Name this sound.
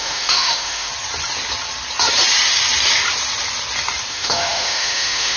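stir-frying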